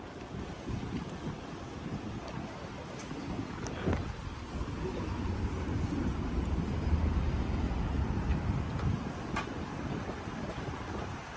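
Wind buffeting the microphone of a camera carried on a moving bicycle, over city traffic and street noise. The low rumble grows heavier in the middle, and there are a couple of faint clicks.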